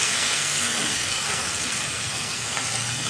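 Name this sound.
frying food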